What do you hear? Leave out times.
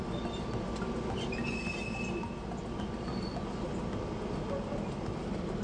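NT76's Sulzer diesel locomotive engine running steadily, heard from inside the cab, with the wheels rattling over the track and a few short squeals of wheel flanges on the curve.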